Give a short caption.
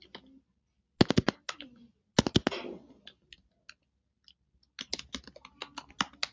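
Typing on a computer keyboard in short bursts of key clicks with pauses between them, ending in a fast, dense run of keystrokes.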